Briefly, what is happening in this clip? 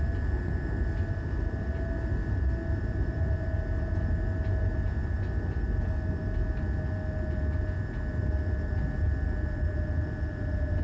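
Škoda Vagonka EJ575 electric multiple unit running at speed, heard from inside the carriage: a steady low rumble, a steady whine, and a fainter whine that slowly falls in pitch.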